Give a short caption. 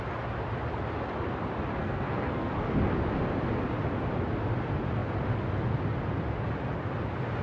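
Heavy rushing, churning water with a deep rumble, swelling in several louder surges.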